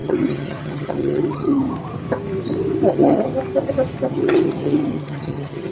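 Birds calling: low, wavering coo-like calls repeating about once a second, with short, thin, high rising chirps now and then.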